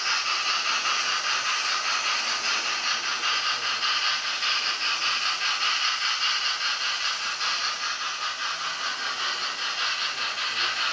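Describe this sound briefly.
Model trains running on the layout: a steady whirring rattle of small electric motors and wheels on the track.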